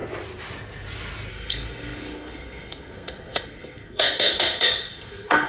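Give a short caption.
Espresso prep tools (dosing cup, portafilter and WDT tool) being handled on a countertop, with faint rubbing and two bursts of sharp clinks and taps.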